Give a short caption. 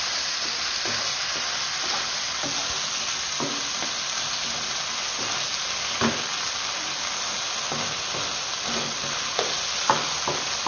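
Tomato and canned salmon sauce sizzling steadily in a nonstick wok, with a wooden spatula stirring and scraping, knocking sharply against the pan now and then.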